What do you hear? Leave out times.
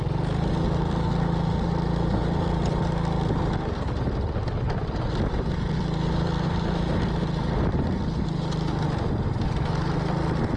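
Small engine running steadily for the whole stretch, its hum swelling and easing at times.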